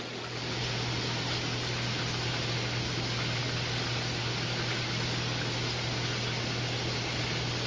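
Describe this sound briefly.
Steady rush of water running through an aquarium system's plumbing, with a low steady pump hum.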